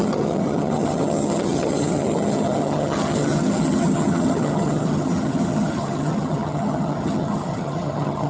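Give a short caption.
A KAI diesel-electric locomotive and its passenger coaches passing close by.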